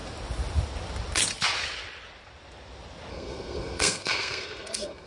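Two shotgun shots about two and a half seconds apart, fired at clay targets.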